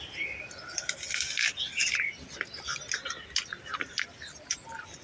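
A person biting into and chewing a raw apple: faint, irregular crisp crunches.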